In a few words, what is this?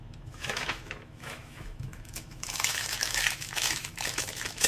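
card pack wrapper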